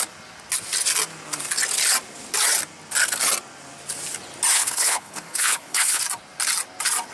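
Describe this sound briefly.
Short, irregular scraping and rubbing strokes as a wet cement patch is worked into a crack in a stucco wall.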